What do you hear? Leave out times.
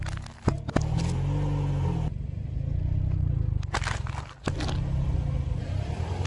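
A car engine running at low speed as a tyre rolls over aluminium drink cans and a plastic bottle on asphalt.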